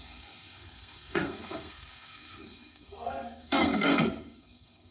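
Aluminium frying pan knocking against a ceramic plate as an egg paratha is slid out: one light knock about one and a half seconds in, then two loud clatters with a short ring about four seconds in. A faint frying hiss sits underneath.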